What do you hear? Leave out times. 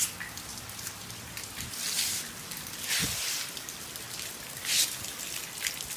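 Hurricane rain falling steadily.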